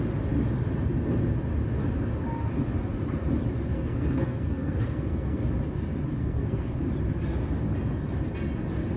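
Freight train of tank cars and covered hoppers rolling past at low speed: a steady rumble of steel wheels on the rails.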